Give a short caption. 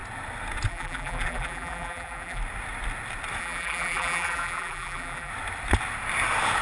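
Wind rumbling on the microphone of a handlebar-mounted action camera on a moving bicycle, under a steady road noise.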